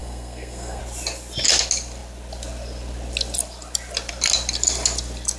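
Coloured pencils clicking against one another as one is picked out of a loose pile: one sharp clink about one and a half seconds in and a quick cluster of clicks near five seconds, over a steady low hum.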